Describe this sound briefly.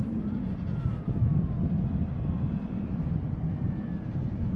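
Low, uneven rumble of wind buffeting the microphone, rising and falling irregularly.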